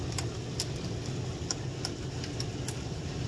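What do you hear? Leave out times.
Heavy downpour of rain mixed with hail: a steady rush of rain under sharp ticks of hailstones striking.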